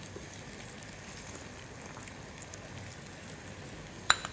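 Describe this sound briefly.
Garlic, fat and vinegar sauce boiling gently in a frying pan: a faint, even sizzle with small crackles.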